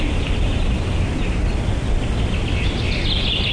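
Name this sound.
songbird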